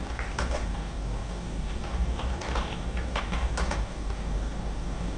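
Typing on a computer keyboard: sharp key clicks in two quick spells, the second ending about two-thirds of the way through.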